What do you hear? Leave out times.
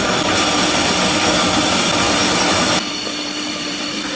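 Curry gravy of water, fried potatoes and spices boiling in the cooking pot.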